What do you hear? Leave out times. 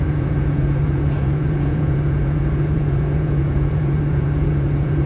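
Inside a LiAZ-6213.65 articulated city bus: steady engine and road rumble.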